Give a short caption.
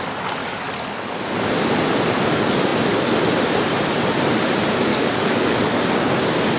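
Water noise.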